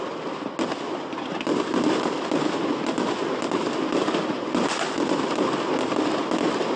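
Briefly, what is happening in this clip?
Fireworks display: aerial shells bursting in quick succession, with many sharp bangs at an uneven rhythm and no break.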